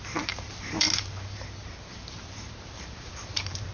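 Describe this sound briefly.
Wooden ring baby rattle shaken.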